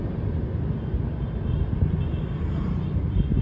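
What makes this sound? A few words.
wind and traffic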